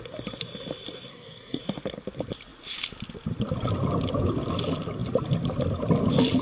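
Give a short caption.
A diver breathing underwater through a scuba regulator: short hissing inhalations alternating with longer bubbling exhalations, about four breaths.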